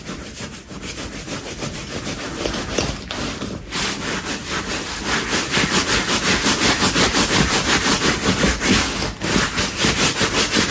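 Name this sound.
hands rubbing leather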